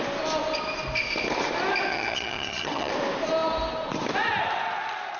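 Indoor tennis match sound: sharp racket hits and ball bounces on the hard court, over shouts and cheering from spectators.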